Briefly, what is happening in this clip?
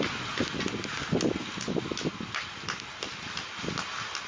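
Concrete mixer truck running while it pours, with many sharp clicks and short knocks scattered over it.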